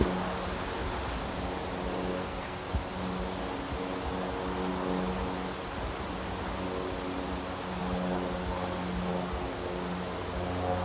Soundscapes > Nature
Mildura - Plane Landing
Soundscape recording from outback Australia - Mildura. Plane in distance. wind, very quiet recording.
Mildura, wind